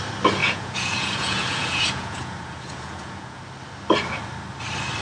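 Hand plane making a light test stroke along a board's edge, a soft hiss of the iron taking a very fine shaving after the blade has been advanced slightly. A few light knocks come before and after the stroke.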